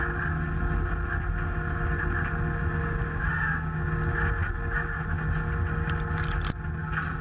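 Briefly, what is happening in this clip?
Logbullet mini forwarder's engine running steadily as the machine drives through snow.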